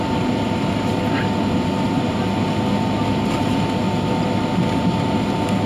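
Cabin noise inside a Boeing 767-300ER taxiing: the steady rush of the jet engines at low power, with a steady whine running through it.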